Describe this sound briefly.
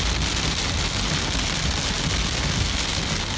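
Heavy rain beating steadily on a moving car, heard from inside the cabin, over a low rumble of the car on the wet road.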